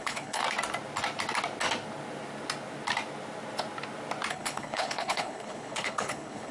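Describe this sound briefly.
Typing on an IBM PS/2 computer keyboard: runs of quick key clicks in uneven bursts.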